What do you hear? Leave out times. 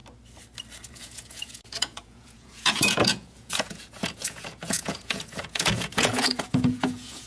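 Hands working a ribbed rubber-and-plastic engine air intake tube loose: irregular clicks, knocks and rubbing of plastic and rubber parts, in a few louder clusters.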